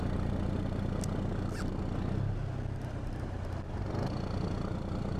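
Fishing boat's engine running steadily, a low drone, with two sharp clicks between one and two seconds in.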